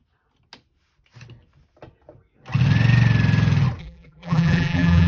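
Electric sewing machine stitching through layered denim quilt squares in two runs of about a second each, with a short pause between, starting about two and a half seconds in. A few faint clicks come before the stitching.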